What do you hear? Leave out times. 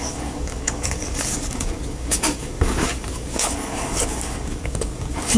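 Laser-cut plywood model pieces clicking and tapping as they are handled, fitted and pressed together by hand, in irregular small knocks.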